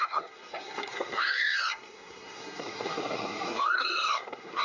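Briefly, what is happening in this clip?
Passengers screaming in an open ride car at speed.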